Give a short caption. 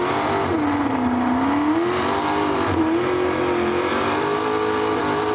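Supercharged engine of a Ford pickup pulling truck at full throttle, dragging a pull sled.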